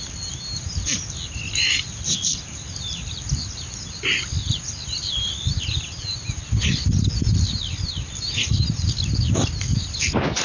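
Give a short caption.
Open-field ambience of small birds chirping, with a herd of goats bleating now and then and irregular low rumbles.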